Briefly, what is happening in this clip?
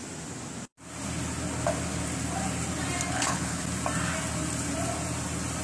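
Minced garlic sizzling in hot oil in an aluminium pot, stirred with a wooden spatula that clicks and knocks against the metal now and then.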